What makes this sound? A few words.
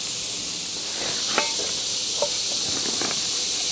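insects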